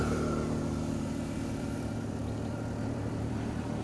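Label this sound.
vehicle engine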